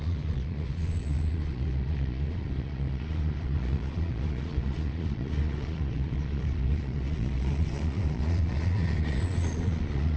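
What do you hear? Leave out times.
Norfolk Southern freight train of gondola cars rolling past. Its steel wheels make a steady, loud rumble on the rail, with repeated clicking as they cross rail joints.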